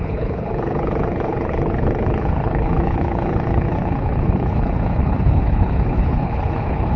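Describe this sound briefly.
Go-kart driving at race speed, heard from a camera mounted on the kart: a steady running drone and rumble with a constant high tone, and lower tones that come and go through the corners.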